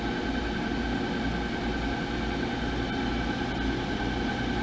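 Cincinnati Filmatic universal cylindrical grinder running with no work in it: its motors and hydraulic pump give a steady hum with a thin steady whine above it.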